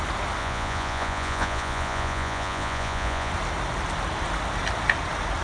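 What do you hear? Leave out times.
Shallow creek water rushing over stones in a steady, even wash, with a low rumble underneath.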